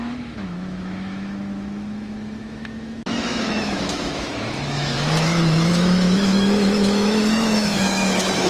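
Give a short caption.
Modified off-road 4x4 engines.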